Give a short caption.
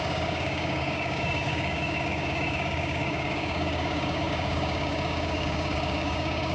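Homemade outboard motor, a 6 hp four-stroke single-cylinder engine driving through a three-wheeler motorcycle gearbox, running steadily under load as it pushes a fibreglass boat along, with water washing past the hull.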